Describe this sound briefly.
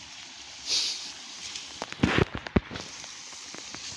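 A hand net scooped through shallow muddy ditch water.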